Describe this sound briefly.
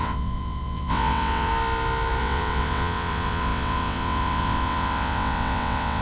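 A few crunching steps on gravel.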